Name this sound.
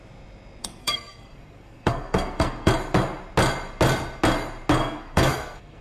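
baking pan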